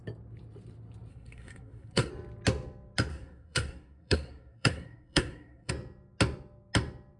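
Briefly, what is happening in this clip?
Hammer blows ringing on a steel pickle-fork tie rod end separator wedged between a John Deere 5320's tie rod end and steering knuckle, driving the joint apart.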